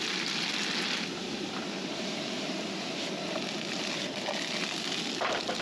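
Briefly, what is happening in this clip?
Diced food sizzling in a frying pan on a propane camp stove, with a spatula stirring and tapping against the pan a few times.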